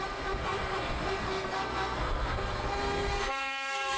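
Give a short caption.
Lorries in a passing convoy sounding their air horns: long held blasts and bursts of quick repeated toots, over the engine and tyre noise of the passing trucks.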